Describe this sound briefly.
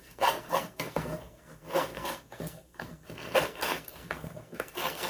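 Rubber surround being peeled by hand off the cone of a Power Acoustik BAMF 15 subwoofer: irregular rubbing and scraping of the glued rubber edge.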